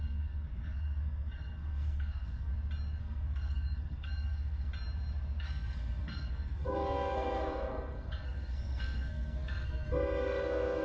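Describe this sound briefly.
Diesel locomotive's multi-chime air horn.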